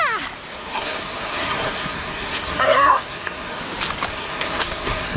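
Steady rush of a shallow creek running over rocks. Two short, high-pitched excited voice exclamations come over it, one at the very start and one about two and a half seconds in.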